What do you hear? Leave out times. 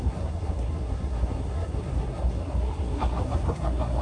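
A steady low rumble throughout.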